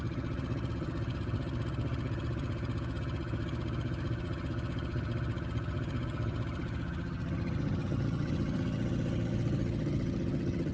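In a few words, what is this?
motorcycle engine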